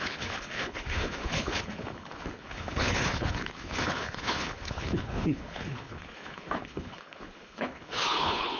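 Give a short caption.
Footsteps and scuffing on cave rock as a person moves through a passage, in irregular steps with rustling and scrapes of gloves and clothing.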